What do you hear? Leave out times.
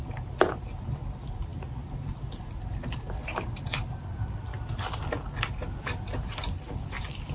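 Eating king crab and crawfish: soft chewing and the crackle of shell being pulled apart by hand, in scattered small clicks.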